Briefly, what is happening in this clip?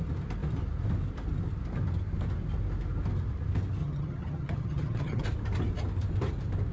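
Taipingshan Bong-Bong narrow-gauge mountain train running, heard from aboard: a steady low rumble with frequent irregular clicks and knocks from the wheels on the track.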